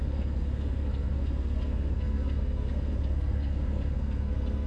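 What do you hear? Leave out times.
Dump truck's diesel engine running steadily while its hydraulic hoist raises the dump box, with a constant deep low rumble.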